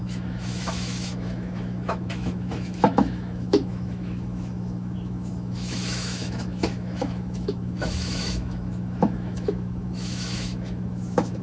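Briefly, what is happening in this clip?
Steel edge of a wood-turning tool drawn by hand over fine wet/dry sandpaper (2500 grit) on glass.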